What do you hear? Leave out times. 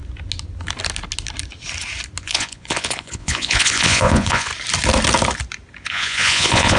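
Crinkly plastic wrapper of a Kit Kat 10-pack being torn open and shaken, the wrapped bars spilling out. Irregular crackling.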